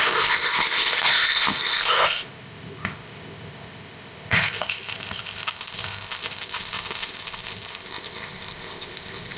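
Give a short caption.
Arduino-driven useless box working: its small servo motors whir in repeated short spurts as the lid lifts and the nail arm swings out to flip the toggle switch back, with sharp clicks of the switch and lid.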